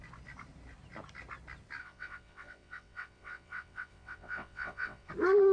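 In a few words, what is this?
rooster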